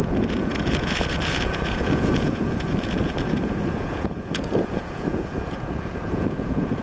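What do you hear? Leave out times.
A vehicle's engine running under way, with wind buffeting the microphone throughout; the loudness rises and falls with the gusts.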